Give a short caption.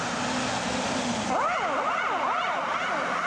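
A Mercedes-Benz Sprinter ambulance pulls away with its engine getting louder.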